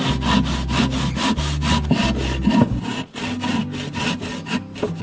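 Hand saw cutting through an aerated concrete block with rapid, regular back-and-forth strokes that stop near the end.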